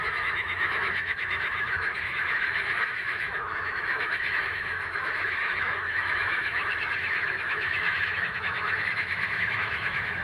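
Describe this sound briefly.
A dense, continuous chorus of many frogs calling together from the pond, loud and unbroken, a rapid rattling mass of croaks.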